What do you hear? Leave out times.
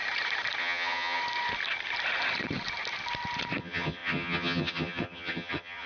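Underwater sound picked up by a submerged camera: a muffled, steady hiss scattered with many sharp clicks and crackles, swelling louder a few times.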